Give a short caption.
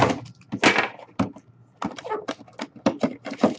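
Plastic seal being cut and torn off a cardboard hobby box, with crinkling wrap and cardboard being handled in a quick run of sharp, irregular rustles and tears.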